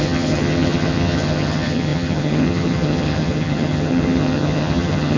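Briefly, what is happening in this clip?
Freight cars of a passing Florida East Coast Railway train rolling by close up: a steady rumble of steel wheels on rail with a clickety-clack over the joints.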